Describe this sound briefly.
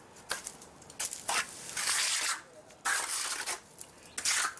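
Mason's steel trowel scraping wet cement parging onto a concrete block foundation wall.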